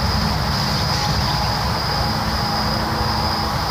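A steady, high-pitched insect trill over a continuous low rumble.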